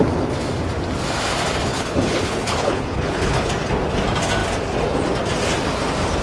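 Freight train of enclosed autorack cars rolling past: a steady rumble of steel wheels on rail, with a few sharp clunks from the cars.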